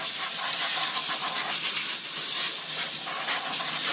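A pressurised jet hissing steadily against a car's wheel hub, blasting the hub face clean before a wheel spacer goes on.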